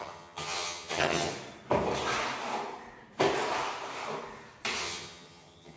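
Putty knife scraping wet wall putty across a plastered wall in about six strokes, each starting sharply and fading out: the second coat being smoothed for a fine finish.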